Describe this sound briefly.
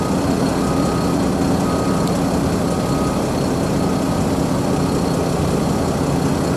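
Brantly B-2B light helicopter flying past.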